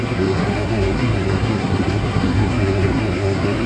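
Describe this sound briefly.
Candy 133 washing machine spinning.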